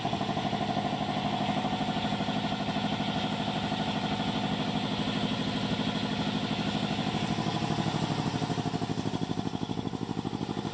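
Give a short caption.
Compressed air hissing loudly out of an opened valve at the bottom of the 80-gallon tank of a Speedaire 1WD71 10 HP two-stage air compressor, bleeding the tank down.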